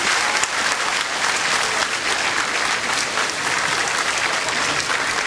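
A large audience applauding, many hands clapping at once, steady throughout.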